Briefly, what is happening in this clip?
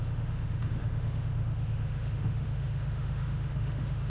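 A heavy vehicle's engine running steadily, a low, even hum with no breaks.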